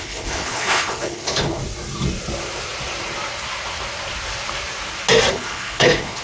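Spaghetti tipped from a metal colander into a pan on the stove and stirred with a wooden spoon, with a faint sizzle. Near the end come three sharp knocks of utensils against the pan, the last the loudest.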